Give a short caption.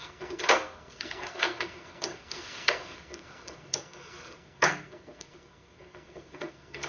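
Socket ratchet clicking in short, irregular runs as the 19 mm rear axle nut of a Honda CT70 is worked loose.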